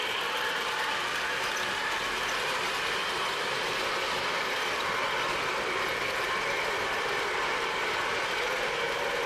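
O-scale three-rail model trains running steadily on the layout: a continuous mechanical whir and rattle of their motor gearing and metal wheels on the track.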